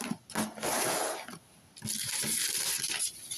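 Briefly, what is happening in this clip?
Hands handling small cardboard snack boxes on a wooden table: irregular rustling, scraping and light knocks of cardboard and packaging.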